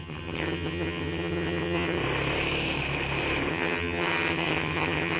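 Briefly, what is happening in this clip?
Engine of an off-road vehicle running steadily as it rides along a dirt trail, with wind and trail noise mixed in.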